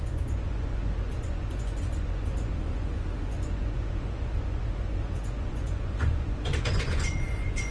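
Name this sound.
keyboard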